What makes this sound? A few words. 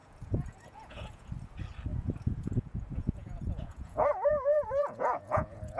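dog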